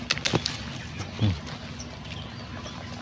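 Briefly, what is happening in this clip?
Hand pruning shears snipping plant stems and roots.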